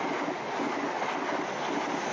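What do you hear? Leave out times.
Virgin Trains East Coast HST (InterCity 125 with Class 43 diesel power cars and Mark 3 coaches) passing through at speed. A loud rushing of wheels on rail builds as it approaches.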